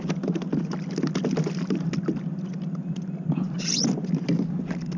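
Irregular clicks and taps of fishing gear being handled aboard a plastic kayak while a small rockfish is brought in, over a steady low hum, with a short hiss about four seconds in.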